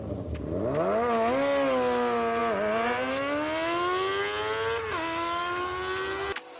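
Sport motorcycle engine accelerating hard, its pitch climbing through the gears with upshifts about two and a half and four and a half seconds in. The sound cuts off suddenly near the end.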